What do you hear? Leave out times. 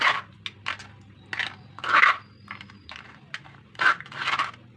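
Guava pulp being pressed and scraped through a steel mesh sieve to strain out the seeds.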